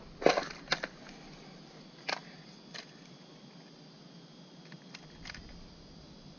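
A handful of sharp plastic clicks and knocks from a clear plastic lure tackle box being opened and its hard-bodied lures handled, the loudest about half a second in and a few more spaced over the next five seconds, over a faint steady hiss.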